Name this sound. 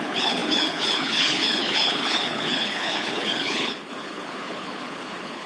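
animal calls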